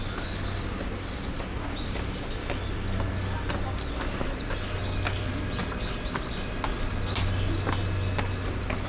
Suzumushi-dera, Kyoto - stairs, meadow behind the fence
Kyoto, Kyoto Prefecture, Japan